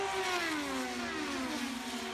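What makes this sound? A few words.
race car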